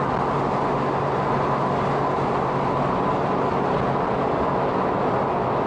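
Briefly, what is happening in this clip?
Suzuki Every kei van fitted with Auto Gear Shift, heard from inside the cargo area: its small three-cylinder engine and tyre and road noise at a steady cruise through a tunnel.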